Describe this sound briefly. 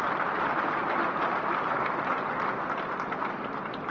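Congregation applauding.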